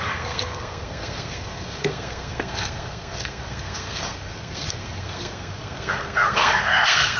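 Rooster crowing; the loudest crow comes near the end and lasts about two seconds. A single sharp knock about one and a half seconds in.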